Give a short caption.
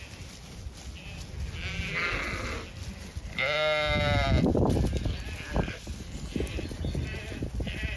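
Zwartbles sheep bleating.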